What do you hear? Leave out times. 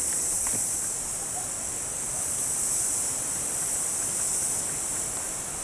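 Steady, high-pitched buzzing chorus of insects.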